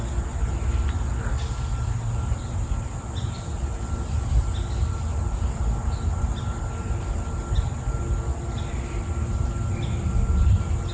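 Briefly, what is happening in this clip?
Forest background noise: a distant engine drone, sounding like a leaf blower about half a mile off, under a low rumble and a steady high insect hum.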